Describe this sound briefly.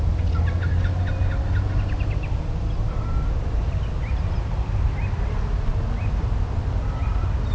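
Wild birds chirping and calling.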